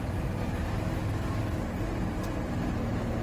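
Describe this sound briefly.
Front-engined Hino AK diesel bus engine running under way, heard from the front of the cabin as a steady low drone whose engine tones slowly rise and fall in pitch.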